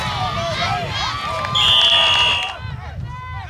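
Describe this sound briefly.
Game sound from a football field: people shouting and calling out throughout.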